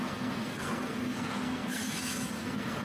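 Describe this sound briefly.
Freight train cars rolling past close by: a steady rumble of steel wheels on rail with a low hum. Thin, high wheel squeals come through now and then.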